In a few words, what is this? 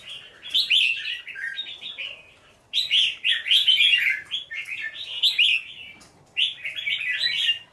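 bulbul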